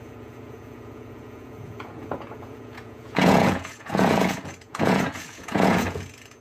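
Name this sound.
chainsaw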